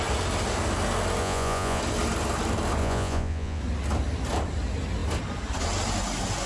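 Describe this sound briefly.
Heavy rotator tow trucks' diesel engines idling with a steady low rumble.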